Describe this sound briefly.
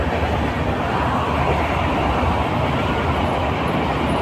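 Passenger train coach running along, a steady loud rumble heard from inside by the open door.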